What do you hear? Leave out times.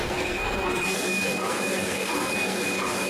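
Tacx Neo direct-drive smart trainer and bike drivetrain spinning fast under a sprint: a steady hum.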